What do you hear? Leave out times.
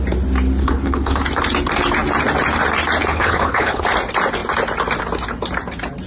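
A small crowd applauding.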